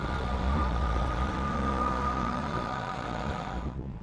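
A ScotRail Class 158 diesel multiple unit's underfloor diesel engines running as the train passes: a steady low engine drone with a faint higher whine over it. The sound cuts off abruptly near the end.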